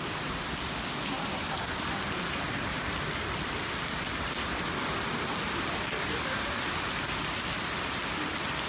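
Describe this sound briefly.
Heavy downpour in a thunderstorm: a steady, dense hiss of rain.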